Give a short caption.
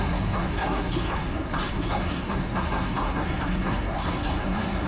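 ASEA-Graham elevator car travelling in its shaft: a steady low hum from the hoist machinery with scattered light clicks and knocks.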